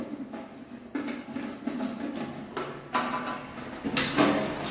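Screwdriver and hand work on the sheet-metal cover of a circuit breaker panel: scattered light metal clicks, taps and scrapes, some ringing briefly. A louder, sharp metallic clack comes right at the end.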